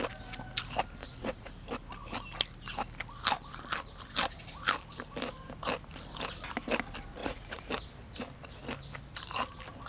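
Close-miked eating: crisp, sharp crunches about twice a second as a person bites and chews crunchy beef omasum salad and raw vegetables.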